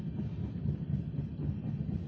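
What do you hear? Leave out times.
Passenger train running along the track, heard from aboard: a steady low rumble of wheels on rail, with a few sharp clacks over rail joints.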